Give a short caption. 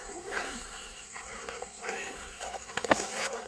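Footsteps crunching on a gravel track at an unhurried walking pace.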